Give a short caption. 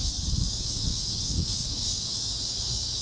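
1975 Lakewood P-223 box fan with a Westinghouse motor running steadily under a constant high hiss, which the owner thinks probably needs oil.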